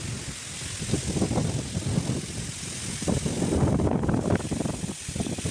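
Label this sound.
wind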